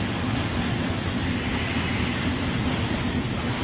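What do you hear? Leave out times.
Long freight train of container and open wagons rolling past behind an electric locomotive.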